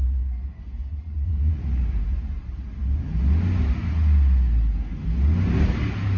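2018 Ford F-150's 5.0-litre V8 engine revved up from idle in park, climbing to roughly 3,500–4,000 rpm in two pulls, around the middle and near the end.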